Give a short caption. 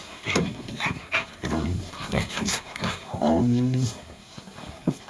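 An adult dog and a puppy play-wrestling.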